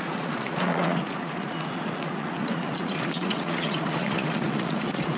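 Hot engine oil pouring out of a Ford F-150 EcoBoost's drain hole and splashing into a plastic drain pan: a steady splattering stream with scattered drips, spreading oil everywhere. A brief louder sound comes about half a second in.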